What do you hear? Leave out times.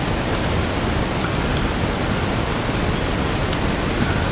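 Crimson rosellas husking sunflower seeds: faint, irregular small clicks of seeds cracking in their beaks, over a low steady hiss.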